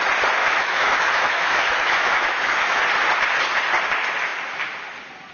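Large audience applauding in a hall, the clapping dying away over the last couple of seconds, with a brief sharp sound near the end.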